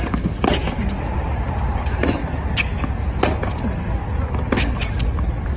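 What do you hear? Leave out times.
Tennis rally.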